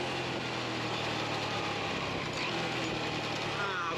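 Motor scooter engine running with a steady hum.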